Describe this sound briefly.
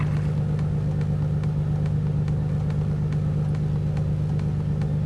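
An engine running steadily with a low, even hum that does not change in pitch or level.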